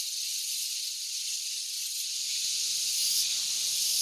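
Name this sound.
hiss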